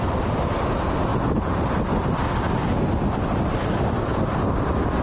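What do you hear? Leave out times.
Steady wind roar buffeting the microphone of a camera riding on a moving motorcycle.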